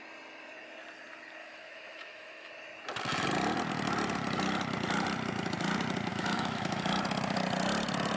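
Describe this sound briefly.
A steady whir.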